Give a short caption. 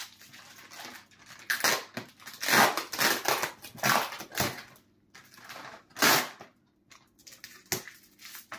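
A clear plastic cover rustling and crinkling as it is pulled and handled over a cardboard carton, in irregular bursts with short pauses.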